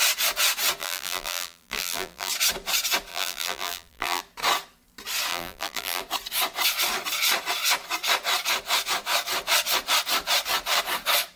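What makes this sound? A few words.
griddle scraper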